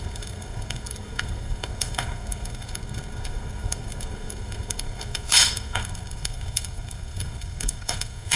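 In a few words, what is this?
wood fire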